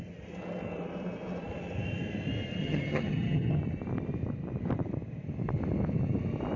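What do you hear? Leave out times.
Skateboard wheels rolling over smooth asphalt, a steady rumble with scattered sharp ticks and a thin high whine that slowly rises and falls in pitch, with wind buffeting the microphone.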